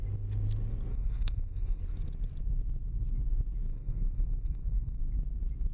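Steady low rumble of a car running, heard from inside the cabin. It starts abruptly just after the beginning.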